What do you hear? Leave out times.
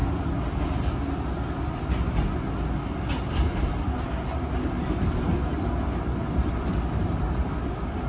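Hakone Tozan Railway train running, heard from inside the carriage: a steady low rumble of the wheels on the rails.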